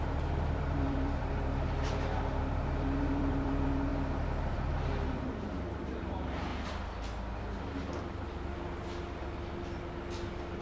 保護廟, Jinhu Township - In the temple
In the temple, Birds singing, Construction Sound
Zoom H2n MS +XY
金門縣 (Kinmen), 福建省, Mainland - Taiwan Border